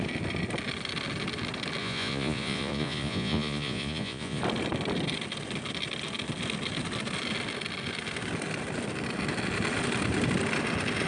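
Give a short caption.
Ice yacht running fast over lake ice.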